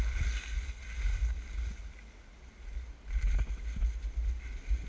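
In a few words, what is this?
skis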